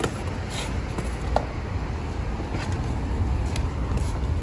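Steady low background rumble with a few faint light clicks.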